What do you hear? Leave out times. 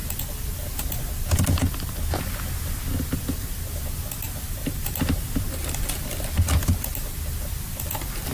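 Computer keyboard keys and mouse buttons clicking at irregular intervals, some clicks in quick pairs, over a steady low hum.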